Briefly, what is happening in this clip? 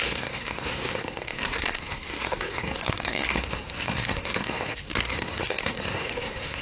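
Reformed gym chalk blocks crushed and crumbled by hand into loose powder: continuous dry crunching and crackling.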